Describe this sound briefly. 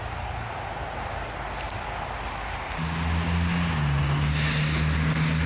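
Road traffic: a steady low hum of vehicles on a nearby road.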